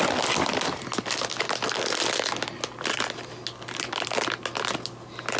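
Crinkly plastic snack bag being handled and turned over in the hands, a dense run of crackles over the first couple of seconds, sparser after that, with a short burst near the end.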